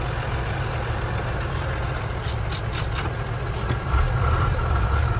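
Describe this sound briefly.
A truck's engine running steadily, heard from inside the cab.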